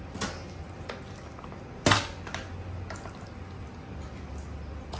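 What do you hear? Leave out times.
Raw chicken pieces being handled on a tray and dropped into stainless steel bowls: a few scattered wet slaps and light clinks.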